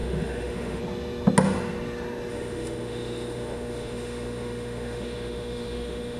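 Steady electrical hum, with a few light metal knocks at the start as a steel tool holder is set down on the table, and a sharper metallic clank a little under one and a half seconds in.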